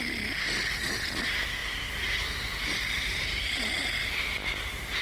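Soft snoring of sleeping characters, a breathy sound rising and falling in slow, regular breaths.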